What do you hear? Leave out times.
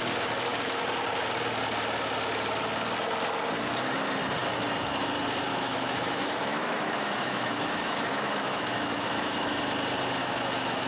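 Hirth 2703 two-stroke ultralight airplane engine running loud and steady, spinning its wooden propeller.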